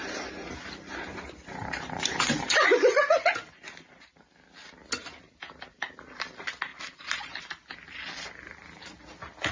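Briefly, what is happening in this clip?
Domestic cat making a steady low rumble close to the microphone while going after food on a plate.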